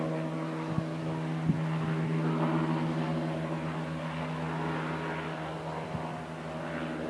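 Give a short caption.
Airship's propeller engines droning overhead.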